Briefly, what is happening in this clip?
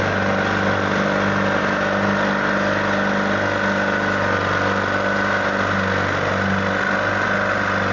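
Bulldozer's diesel engine running steadily, powering the boom as it hoists a roof truss.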